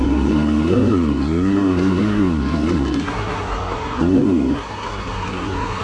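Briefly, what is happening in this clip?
Dirt bike engine revving up and down as it is ridden on a rough trail, the pitch rising and falling with each twist of the throttle.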